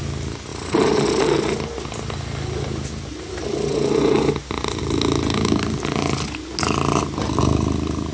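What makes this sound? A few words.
cat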